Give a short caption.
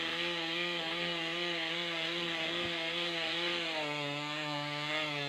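Stihl MS 382 two-stroke chainsaw running at full throttle while ripping a large log lengthwise into planks, its pitch wavering under the load of the cut.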